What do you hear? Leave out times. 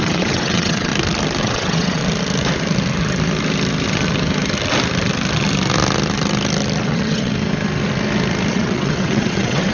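Several riding lawn mower engines running together steadily, with a few brief sharp knocks.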